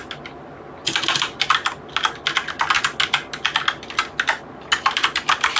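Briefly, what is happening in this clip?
Typing on a computer keyboard.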